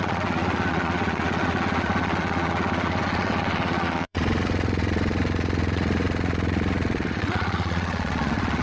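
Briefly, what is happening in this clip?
The 5 hp Tecumseh engine of a 1963 Atco cylinder lawn mower running steadily while mowing.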